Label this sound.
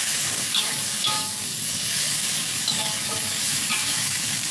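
stir-frying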